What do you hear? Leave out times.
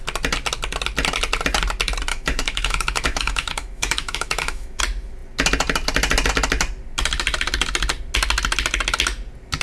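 Fast continuous typing on a stock Keychron V3 tenkeyless mechanical keyboard with Tecsee Sapphire tactile switches and plastic custom keycaps.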